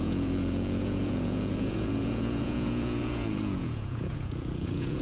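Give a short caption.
Crossfire 250 cc dirt bike engine running under way on a rough track, its pitch repeatedly rising and falling as the throttle opens and closes.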